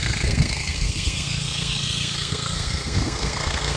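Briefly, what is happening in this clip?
Wind buffeting the microphone over a steady low motor hum.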